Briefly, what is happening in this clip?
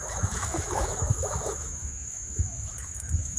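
Great Pyrenees dog wading and lapping water in a shallow creek.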